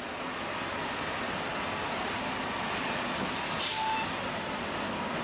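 Semi truck's diesel engine running steadily at low speed, heard from inside the cab, with a short hiss of air about four seconds in.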